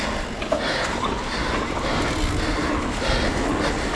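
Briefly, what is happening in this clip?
Pole Voima mountain bike rolling fast down a dirt singletrack: a steady rush of tyres on dirt and air over the helmet camera's microphone, with sharp knocks and rattles of the bike over bumps.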